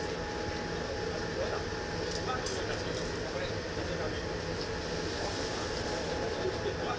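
Ship's machinery running with a steady, even hum throughout, with a thin steady tone above it.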